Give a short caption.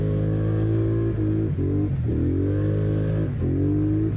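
ATV engine running steadily while wading through deep flood water.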